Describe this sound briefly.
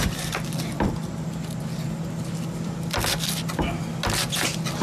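Paring knife cutting an onion over a plastic cutting board: irregular crisp cuts and light taps of the blade on the board.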